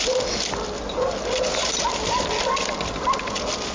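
Birds calling outdoors: a string of short low notes in the first second or so, then a few short, slightly rising higher notes in the second half, over scattered clicks and rustles of rope handling and feet on stony ground. A sharp knock sounds at the very start.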